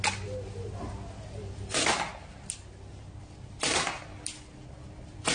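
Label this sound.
pepperball pistol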